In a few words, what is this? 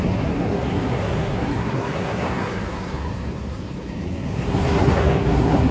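ocean surf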